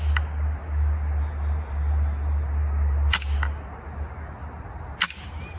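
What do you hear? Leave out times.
Antler billet striking a flint point to knock off flakes.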